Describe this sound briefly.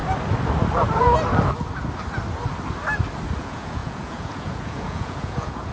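A flock of Canada geese honking, many birds calling over one another.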